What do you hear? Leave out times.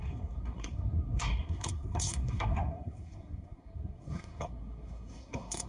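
Hand ratchet with a universal-joint socket clicking in short runs as the 15 mm bolts on the inner CV axle flange are tightened.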